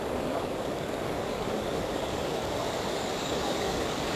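Steady hubbub of a busy exhibition hall: a crowd talking at a distance, blurred into an even background noise, with no single sound standing out.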